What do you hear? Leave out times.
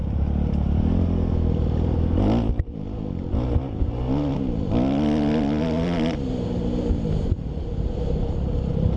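2005 Kawasaki KX250F four-stroke single-cylinder engine revving up and falling off again and again as the dirt bike accelerates, shifts and slows through a motocross track's turns. Wind and rattling are mixed in, with a few sharp knocks.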